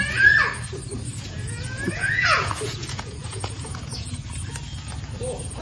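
An animal calling twice, two short loud cries about two seconds apart, each falling in pitch, over a steady low background hum.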